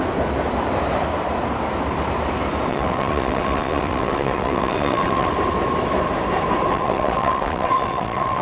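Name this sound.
freight train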